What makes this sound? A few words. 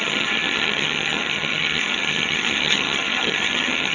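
water tap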